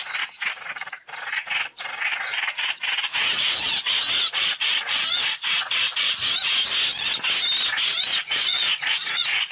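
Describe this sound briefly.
Bird-call lure recording: loud, dense squealing of many birds calling over one another, with rapid repeated high notes.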